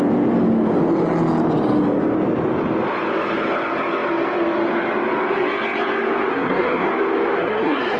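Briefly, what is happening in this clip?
Several race truck engines running hard around a paved oval, overlapping, their pitch rising and falling as the trucks accelerate and slow through the turns and pass by.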